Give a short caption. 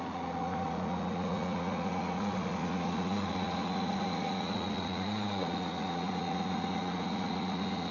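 International 4400 bucket truck's diesel engine running steadily while its hydraulics work the aerial boom.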